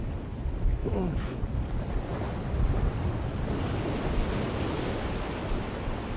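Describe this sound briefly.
Ocean surf washing over the jetty rocks in repeated surges, with wind buffeting the microphone.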